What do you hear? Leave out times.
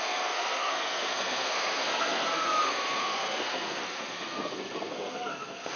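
Small waves breaking and surf washing in, a steady rushing of water.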